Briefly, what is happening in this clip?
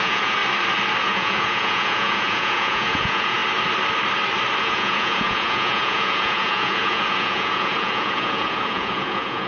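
Reconditioned Vauxhall M32 six-speed manual gearbox being spun on the bench by an electric motor, running steadily with a mechanical whine from its gears and bearings during its final test after a rebuild.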